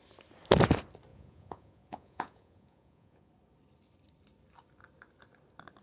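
Handling noise from plastic slime tubs: a loud rub and knock about a second in, a few sharp taps after it, then a run of small faint clicks near the end.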